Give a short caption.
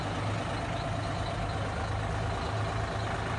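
Heavy truck's diesel engine running steadily close by.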